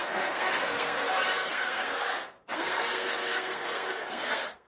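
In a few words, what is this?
paper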